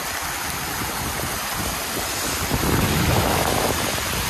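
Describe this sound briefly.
Shallow stream water rushing steadily over a rock slab at the top of a waterfall.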